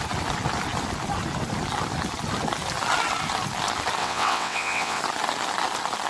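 Heavy rain falling, a steady hiss throughout, with faint distant shouts from the players now and then.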